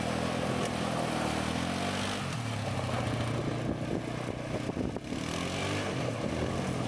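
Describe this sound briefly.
Outlander quad (ATV) engine being ridden in laps.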